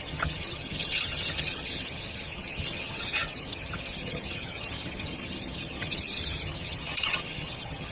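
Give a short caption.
Lump charcoal clinking and clicking in a metal fire pit as a hand moves the pieces and tucks wood splinters in among them to get the fire going, in a dozen or so scattered sharp clicks.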